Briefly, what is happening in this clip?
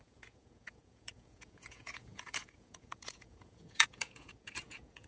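Irregular small clicks and taps of plastic parts being handled: the opened casing, circuit board and button sheet of a Logitech Harmony remote, with a small screwdriver.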